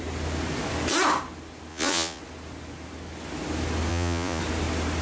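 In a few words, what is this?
impact wrench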